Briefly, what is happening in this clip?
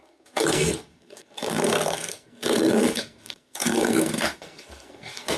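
Craft knife cutting through corrugated cardboard along a metal straightedge.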